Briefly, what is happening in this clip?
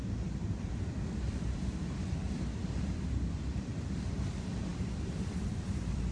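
Freight train cars rolling past: a steady rumble of steel wheels on rails, heaviest in the low end.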